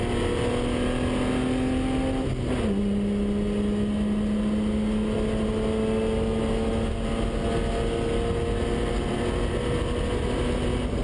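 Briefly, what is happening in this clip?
BMW 320/6 straight-six engine under hard driving, heard from inside the cabin.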